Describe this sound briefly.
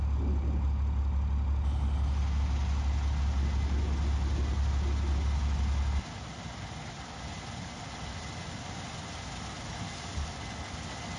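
Farm machinery running in a field.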